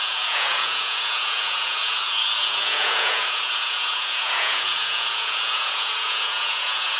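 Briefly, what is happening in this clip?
Mini RC drift car's small electric motor whirring.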